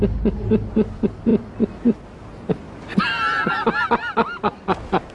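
Hearty laughter, a run of short rhythmic 'ha' pulses at about four a second, with a higher-pitched stretch of laughing for a second or so about two and a half seconds in.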